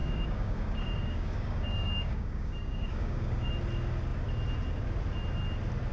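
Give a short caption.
Articulated lorry reversing onto a loading dock.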